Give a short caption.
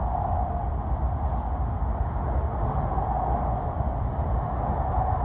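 Hayabusa shinkansen running through a tunnel, heard inside the passenger cabin.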